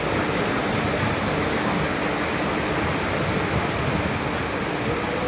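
Steady rushing and splashing of floodwater thrown up by a passenger train's wheels and undercarriage as it runs through water over the track.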